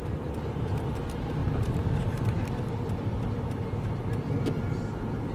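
Steady road and engine rumble inside the cabin of a moving car.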